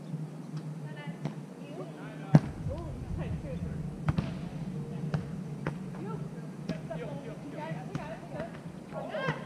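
Volleyball struck by players' hands and forearms during a sand volleyball rally: a series of sharp smacks, the loudest about two and a half seconds in. Players call out between the hits, louder near the end.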